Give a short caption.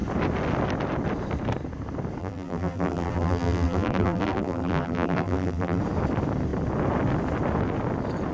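Wind buffeting the microphone on the deck of a moving ship: a loud, steady rush with gusts that rise and fall.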